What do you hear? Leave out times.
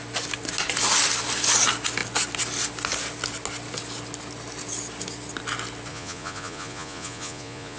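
Paintbrush brushing gel medium onto paper: soft scratchy strokes in irregular runs, with light rustling of thin rice paper as it is pressed down, over a steady low hum.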